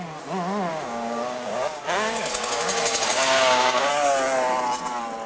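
80cc two-stroke motocross bike engines revving, their pitch repeatedly rising and falling with throttle and gear changes. The sound grows louder about two seconds in and eases off near five seconds.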